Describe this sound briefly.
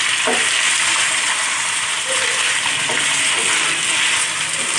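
Raw chicken pieces sizzling steadily in hot oil in a nonstick kadai as they are sautéed and stirred with a wooden spatula, with faint scrapes as the pieces are turned.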